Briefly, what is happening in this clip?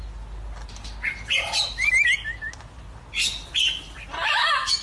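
Hawk-headed parrots (red-fan parrots) calling.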